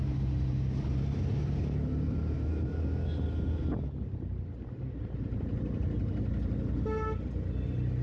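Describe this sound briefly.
Auto-rickshaw engine running as it moves through dense traffic.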